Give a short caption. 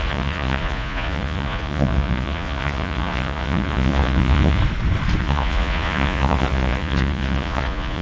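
Steady wind buffeting and rushing over the microphone of a camera on a moving bicycle, with tyre and trail noise and scattered small clicks underneath.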